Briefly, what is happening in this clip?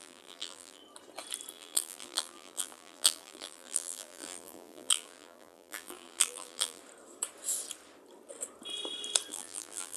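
Close-miked chewing and mouth sounds of rice and chicken curry being eaten by hand: wet lip smacks and frequent sharp clicks.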